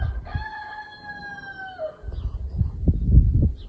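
A rooster crowing once: a short opening note, then a long held call that drops in pitch at its end, about two seconds in all. A louder low rumbling noise follows in the second half.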